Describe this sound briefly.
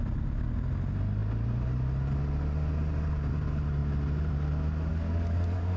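Suzuki GSX-R 600 K9's inline-four engine running at low revs while riding in traffic.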